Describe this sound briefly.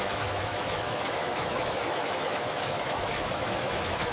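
Textile fibre-processing machinery running: a steady, even mechanical noise with a faint underlying hum.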